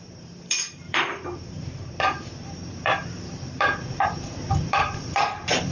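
Metal spoon knocking and scraping against a non-stick frying pan while stirring shredded boiled chicken in a little oil: about ten sharp, irregular clinks from about half a second in, over a faint low hum.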